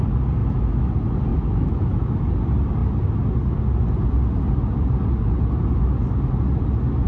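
Steady, low in-flight cabin noise of an Airbus A220-100 on approach: engine and airflow noise from its Pratt & Whitney PW1500G geared turbofans and the slipstream, heard from a window seat over the wing.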